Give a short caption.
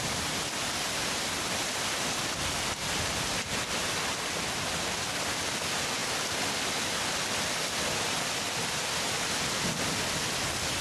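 Heavy hailstorm: hail and rain pelting down in a dense, steady hiss, with a few sharper knocks of hailstones striking.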